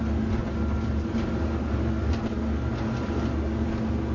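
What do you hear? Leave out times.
Motorboat engine running steadily as the boat cruises at sea, a constant low drone with water rushing past the hull and scattered light knocks.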